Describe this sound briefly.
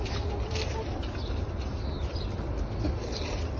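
Brown hens foraging, with occasional soft clucks and light pecking clicks over a steady low background rumble.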